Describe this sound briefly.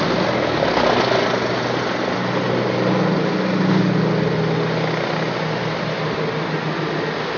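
Steady low drone of a propeller aircraft's engines as it flies low over the sea, under a haze of wind and ambient noise.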